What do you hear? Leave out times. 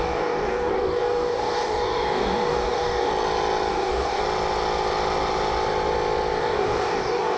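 Car engine running steadily, loud and close.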